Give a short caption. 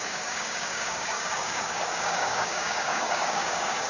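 Pressure washer jet spraying a weathered wooden lattice fence: a steady hiss that swells now and then, with a low steady hum underneath.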